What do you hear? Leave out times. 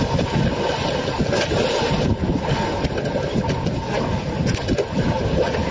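Small outrigger boat's engine running steadily under wind and sea noise.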